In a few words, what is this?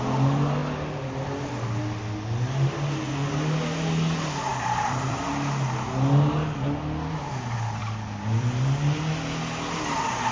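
drifting car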